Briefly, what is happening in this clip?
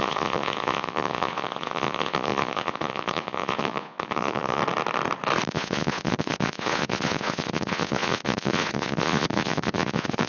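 Firecrackers going off at ground level in a rapid, continuous crackle of bangs, with a steady hiss under them.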